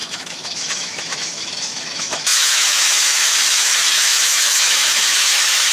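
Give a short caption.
Angle grinder grinding steel.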